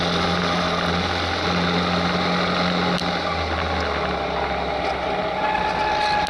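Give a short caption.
Go-kart engines running steadily under way, heard from onboard a kart following others around the track, with a slowly shifting engine pitch and a few brief knocks.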